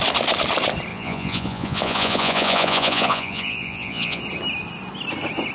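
Rustling and brushing in grass from a person and a fox moving about on a lawn, in two louder bursts in the first half. A faint, wavering high chirping runs underneath.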